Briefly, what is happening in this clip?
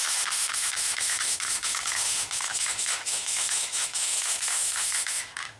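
Aerosol can of flat black spray paint hissing as a light guide coat is sprayed.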